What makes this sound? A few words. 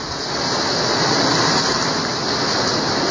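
rain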